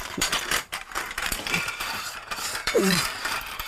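Metal C-stand being folded up by hand: a run of irregular clanks and clinks as its legs, riser and arm knock together and are handled.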